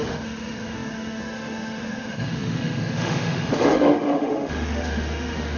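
Steady hum of factory machinery, with several faint steady tones. A rougher noise comes in around the middle, and a deeper steady hum joins near the end.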